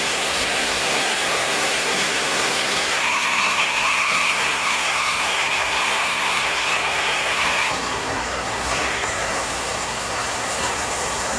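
Steam jetting and hissing loudly and steadily from a valve beneath a 1906 Advance steam traction engine. The pitch of the hiss shifts about three seconds in and again near eight seconds.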